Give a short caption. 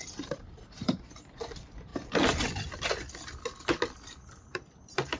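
Steel bicycle spokes clinking and jangling against each other and the hub as they are threaded into the flanges of a hub motor, a scatter of irregular metallic clicks.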